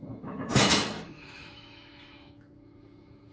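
A 455 lb barbell loaded with rubber bumper plates set down on the floor: one loud thump about half a second in, with a short rattle dying away over about half a second.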